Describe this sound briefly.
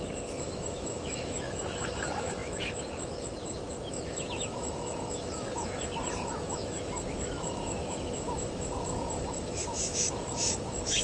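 Outdoor night-time bush ambience: a steady high insect trill.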